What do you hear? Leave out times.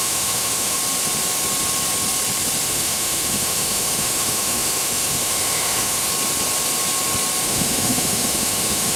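Grain pouring steadily out of the open bottom-discharge doors of a grain train's hopper wagon into an unloading pit: a continuous, even hiss. A faint steady whine runs underneath.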